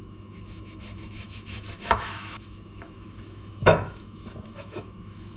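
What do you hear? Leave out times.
Kitchen knife slicing a tomato on a bamboo cutting board: short scraping strokes and knocks of the blade and board, with a few sharp clatters of dishes and utensils.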